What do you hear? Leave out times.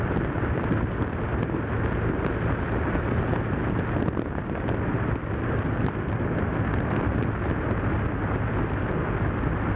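Heavy wind noise on an action camera's microphone while a Yamaha TDM parallel-twin motorcycle is ridden at steady speed, its engine a steady low hum under the wind.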